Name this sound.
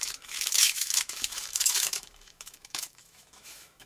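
card pack wrapper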